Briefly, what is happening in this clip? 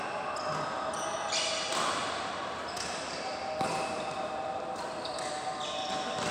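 People's voices calling and talking in a large, echoing badminton hall.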